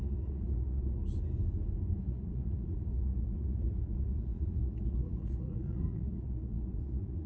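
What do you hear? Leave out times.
Steady low rumble of a car driving at road speed, heard from inside the cabin, with a few brief clicks.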